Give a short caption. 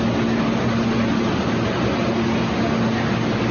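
Subway train standing at the platform with its doors open, its air conditioning and onboard equipment giving a steady rush of noise over a low hum.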